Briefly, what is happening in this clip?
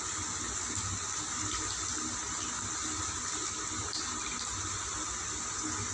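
Chow chow (chayote) pakodas deep-frying in hot oil in a kadai: a steady sizzling and bubbling, with a few light clicks.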